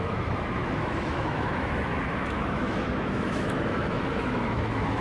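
Steady wash of road traffic noise from vehicles on the street, holding at an even level for the whole stretch, with a faint low engine hum near the end.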